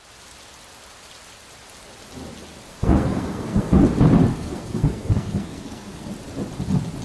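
Heavy rain falling as a steady hiss. About three seconds in, thunder breaks in suddenly and rumbles on unevenly.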